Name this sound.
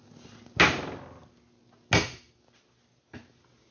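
cabinet door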